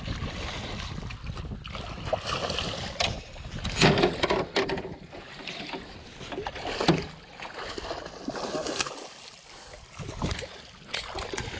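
Wind buffeting the action camera's microphone on a small fishing boat, with several sharp knocks and handling noises, the loudest about four and seven seconds in. Near the end a hooked fish thrashes and splashes at the surface beside the boat.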